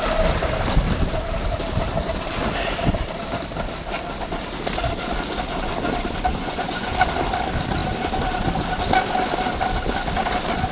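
Cross-country skis gliding along groomed tracks, a steady rumbling swish with wind buffeting the microphone and a faint steady whistle-like tone, broken by a few light clicks.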